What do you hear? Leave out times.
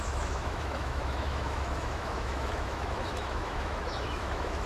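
Fast, rocky mountain creek rushing over rocks: a steady wash of water, with a few short high chirps over it now and then.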